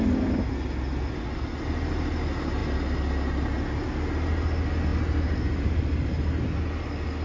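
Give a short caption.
Truck engine running with road noise, heard from inside the cab while driving slowly in traffic: a steady low rumble that swells and eases a little.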